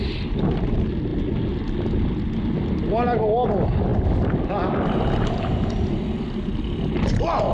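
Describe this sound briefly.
Mountain bike riding fast on a dirt trail, heard from a handlebar camera: wind buffeting the microphone and knobby tyres rumbling over the ground, with small rattles and clicks from the bike.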